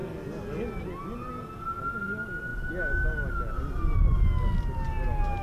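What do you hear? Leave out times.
A siren wailing, its pitch rising slowly.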